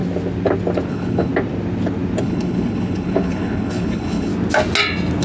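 Light metallic clicks and taps of a hitch fish wire and bolt knocking against the inside of the car's frame rail, with two sharper clicks about four and a half seconds in. A steady low hum runs underneath, and a vehicle engine grows louder near the end.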